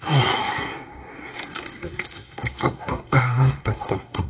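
Plastic packaging crinkling and rustling, with a run of small sharp clicks as surgical instruments are handled, and a short low hum a little past halfway.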